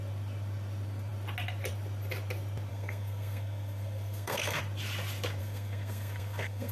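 Clicks and rattles of a small plastic bottle of sesame seeds being handled and shaken out over a bowl, with a louder burst of rattling about four and a half seconds in. A steady low hum runs underneath.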